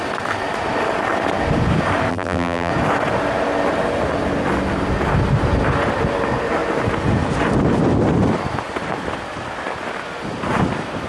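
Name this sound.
wind noise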